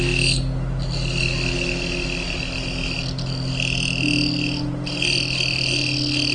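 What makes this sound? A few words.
wood lathe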